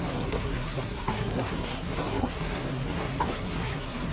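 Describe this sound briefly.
Small boat's outboard motor running steadily, a low hum over a rush of wind and water.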